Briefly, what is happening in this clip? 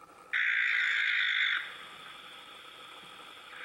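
Barn owl giving harsh, hissing screech calls.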